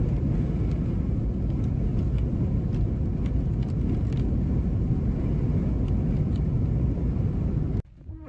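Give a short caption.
Steady road and engine noise heard inside a Jeep Wrangler cruising at highway speed, a constant low rumble.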